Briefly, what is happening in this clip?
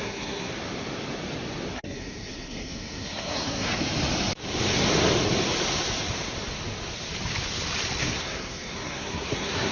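Ocean surf: waves breaking and washing up the sand, swelling louder as each wave comes in.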